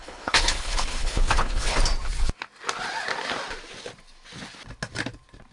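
A folding Teton Sports camp cot being set up: its fabric and metal frame rustle and knock for about two seconds. The sound then drops off abruptly to quieter handling, with a few clicks near the end as a leg lever is worked.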